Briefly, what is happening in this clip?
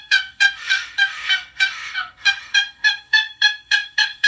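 Moluccan cockatoo calling loudly over and over.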